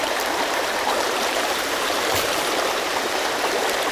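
Shallow creek water running over rocks in a riffle: a steady rushing, with a faint click about two and a half seconds in.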